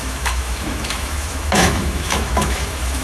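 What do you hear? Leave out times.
A wooden spoon stirring fusilli pasta into tomato sauce in an aluminium pot: wet squelching of the pasta, with scattered knocks of the spoon against the pot.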